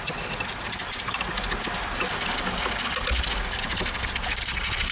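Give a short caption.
Plastic spatula scraping and clicking against a non-stick frying pan as it works loose a thin batter wrapper stuck to the hot pan, with a light crackle and a few sharper clicks, over a low steady hum.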